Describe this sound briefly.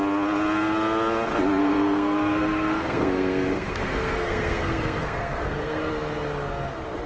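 Two-stroke Kawasaki Ninja 150 motorcycle with an Aitech aftermarket exhaust, ridden under hard acceleration.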